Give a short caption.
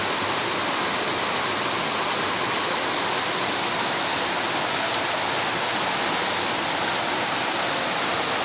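Floodwater rushing down a street in heavy rain: a steady, loud rushing and splashing that does not let up.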